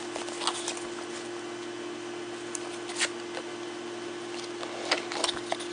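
Rustling and light taps of a ribbon being untied and a cardboard gift box being handled and its lid lifted off, in short scattered bursts over a steady background hum and hiss.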